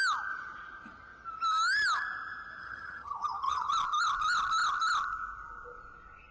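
A TikTok clip's soundtrack: a loud, high siren-like wail that swoops up and down twice, then warbles rapidly about four times a second before cutting off.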